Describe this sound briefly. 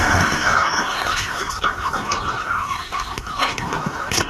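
A small flock of Borkovskaya Barvistaya chickens clucking.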